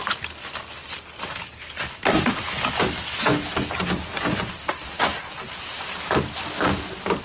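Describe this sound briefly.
Scattered knocks and clattering handling noises.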